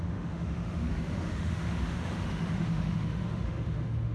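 Engines of classic and lowrider cars running with a steady low rumble as they cruise slowly past in a line, a little louder in the middle.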